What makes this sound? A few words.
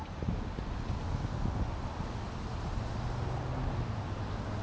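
traffic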